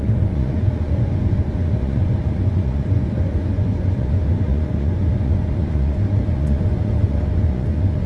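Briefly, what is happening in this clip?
Airliner cabin noise while taxiing: a steady low rumble of the jet engines at idle, with a thin steady hum above it.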